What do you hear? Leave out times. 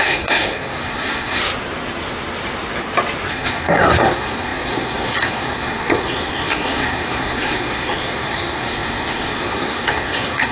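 A metal tool tapping against the metal parts of a small gasoline generator during assembly: a short scrape.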